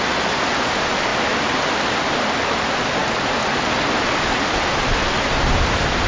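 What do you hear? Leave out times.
Mountain stream rushing down over rocks, a steady hiss.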